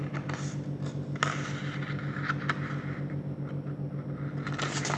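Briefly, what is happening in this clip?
Paperback picture book being handled and its pages flipped: scattered paper rustles, taps and scrapes.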